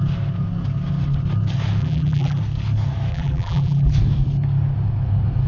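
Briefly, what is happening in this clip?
A steady low rumble.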